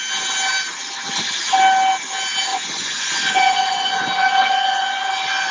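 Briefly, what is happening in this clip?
CNC router spindle carving a wooden door panel: a high, steady whine from the spindle over the hiss of the bit cutting the wood, the whine dropping in and out many times as the cut goes on.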